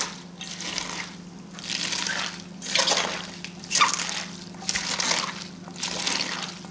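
Shredded cabbage, carrot and chili in salt brine being squeezed and kneaded by hand in a stainless steel bowl, squelching and sloshing in repeated strokes about once a second. The vegetables are being worked to soften them and press out their liquid for kimchi.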